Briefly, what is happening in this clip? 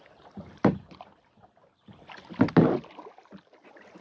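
Kayak paddle strokes.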